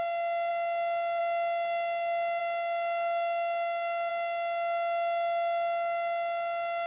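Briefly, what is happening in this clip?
Federal Signal STH-10 outdoor warning siren sounding its steady alert signal.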